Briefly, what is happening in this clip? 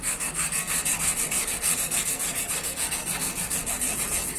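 Sandpaper strip rubbed by hand in fast, even back-and-forth strokes along a 5160 steel karambit blade, hand-sanding it toward a mirror polish.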